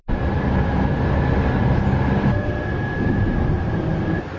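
Light rail train heard from inside the car while running along street track: a steady rumble with a thin steady whine over it. The sound cuts out for a moment just after the start, and the whine stops near the end.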